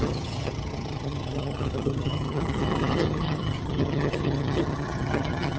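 Heavy diesel engine of earth-moving machinery running with a steady low rumble.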